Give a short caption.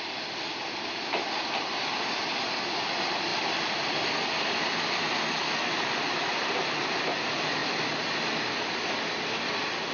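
Kanto Railway KiHa 310 diesel railcars pulling into the platform, their running noise growing louder as they draw close and pass.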